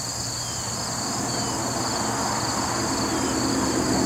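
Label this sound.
insects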